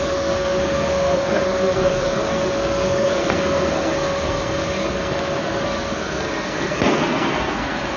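Semi-automatic corrugated-box folder-gluer running: a steady mechanical hum with one constant tone through it. A single sharp knock sounds about seven seconds in.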